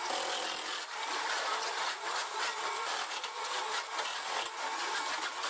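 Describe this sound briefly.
Sped-up recording of a quarry chain saw cutting into a stone block: steady machine noise full of rapid ticking, with high-pitched, wavering voices over it.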